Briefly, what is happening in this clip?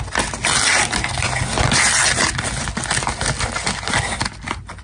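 Paperboard box of a makeup palette being pried and torn open by hand with fingernails: irregular crinkling and tearing with sharp clicks and snaps.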